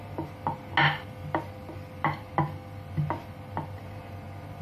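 Wooden rolling pin working a small disc of dough on a round wooden board, knocking against the board about eight times in irregular strokes, the loudest knock about a second in.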